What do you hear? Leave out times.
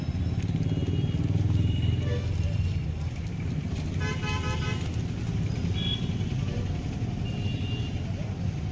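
Busy street ambience.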